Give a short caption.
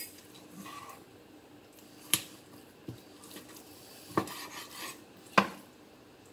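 Kitchen knife knocking and tapping on a cutting board at irregular intervals as bone and skin are cut from raw chicken breast.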